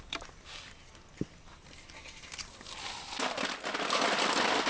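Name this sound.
snail shells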